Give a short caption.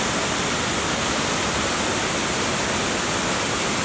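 Fast-flowing creek water rushing over rocks and spilling over a small weir: a steady, even rush of water.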